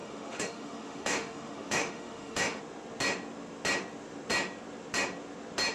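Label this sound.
hammer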